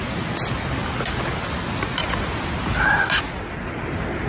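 Metal spoon clinking and scraping against a metal cooking pot: a few sharp, separate ticks over a low steady background, with a brief high note about three seconds in.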